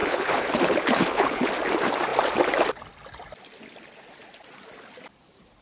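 Small stream rushing down a narrow earthen channel, loud for about three seconds, then cut off abruptly to a much quieter background hiss.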